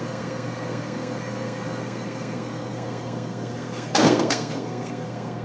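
An equipment cabinet door under a stainless cleaning tank is pushed shut about three and a half seconds in: a loud clatter followed quickly by a second knock. A steady machine hum runs underneath.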